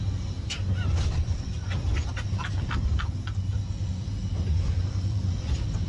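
Fishing catamaran's engine drone heard from inside the wheelhouse as the boat runs through choppy sea, a steady low rumble. About two to three and a half seconds in, a quick run of short, sharp sounds cuts through it.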